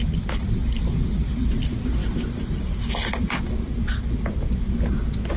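Stalogy low-viscosity oil-based 0.7 mm ballpoint pen writing on notebook paper: faint, short scratching strokes of handwriting, a little sharper about three seconds in.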